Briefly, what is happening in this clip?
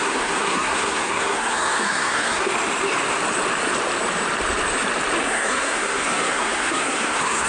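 A shallow mountain stream rushing and splashing over smooth rock slabs: a steady, even rush of water.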